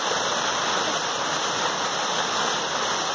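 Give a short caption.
Rushing water of a waterfall and its stream running over rocks, carrying a really high volume of water.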